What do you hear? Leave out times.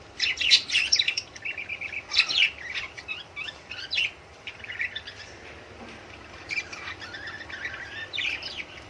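Several budgerigars chirping and chattering in quick bursts of short, high, scratchy calls.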